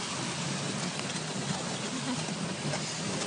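Four-wheel-drive jeep's engine running steadily under load, heard from inside the cabin, over a steady rush of river water as the vehicle fords a glacial river.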